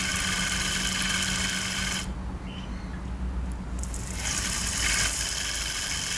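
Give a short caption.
Water jetting from a garden hose through a small handheld water turbine, a loud steady hiss of spray.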